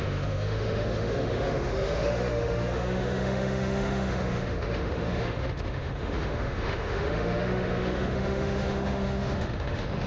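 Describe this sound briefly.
Side-by-side UTV engine heard from inside the open cab while driving a dirt trail, its revs rising and levelling off again and again as the throttle is worked, over a constant rumble of the ride.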